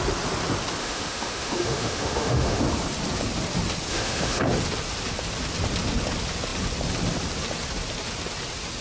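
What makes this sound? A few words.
thunderstorm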